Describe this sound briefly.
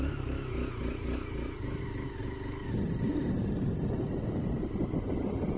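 Honda Bros 150's single-cylinder four-stroke engine running at a steady pace while the motorcycle is ridden, heard from the saddle.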